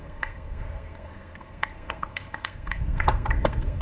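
A quick, irregular series of sharp clicks and taps that come thicker in the second half, over a low rumble near the end.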